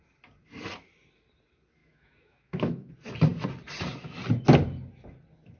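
Plastic knocks and clunks as the lower front access panel of a Whirlpool tumble dryer is handled and opened: one light knock about half a second in, then a quick run of several knocks and clunks from about two and a half seconds in.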